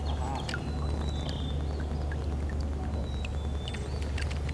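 Several birds calling: short high whistles and chirps, some sliding down in pitch, with a few faint clicks between them.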